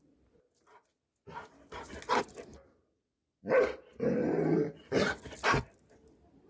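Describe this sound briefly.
Brown-and-rust Doberman Pinscher barking several times in short, separate barks.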